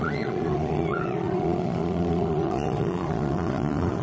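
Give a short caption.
Small outboard motor of a motorized bumper boat running steadily under way.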